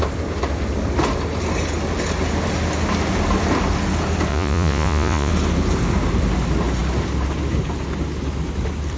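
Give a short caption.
Heavy diesel earthmoving machinery working: a large engine running under load, with repeated metallic clanks and knocks of tracks and rock.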